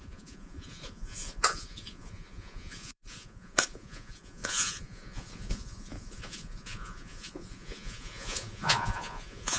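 Sporadic clinks and scrapes of dishes and utensils, with a few sharp clinks standing out against a low background.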